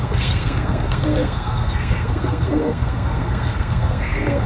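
A dove cooing, four short low coos spaced about a second and a half apart, with a few high bird chirps, the loudest near the end.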